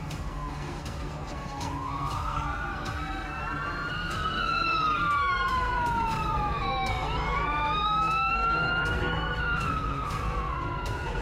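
Several emergency sirens wailing at once, their pitches sweeping up and down and overlapping. They grow louder around the middle.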